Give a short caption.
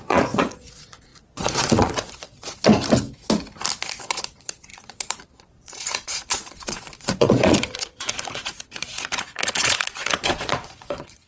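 Trading card booster pack wrappers being torn open and crinkled, in irregular bursts of ripping and rustling.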